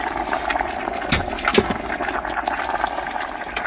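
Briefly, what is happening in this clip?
Small electric tea kettle with its water at a rolling boil, bubbling steadily.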